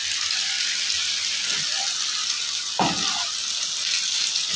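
Beaten egg frying on a flat iron griddle (tawa) over a gas burner: a steady sizzle. A spatula scrapes briefly against the pan about three seconds in.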